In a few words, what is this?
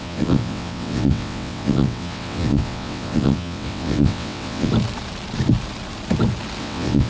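windshield wiper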